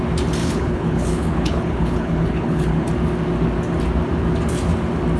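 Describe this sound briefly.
Corn on the cob being bitten and chewed close to the microphone: short, scattered clicks of biting and chewing. Underneath runs the steady hum of a room fan.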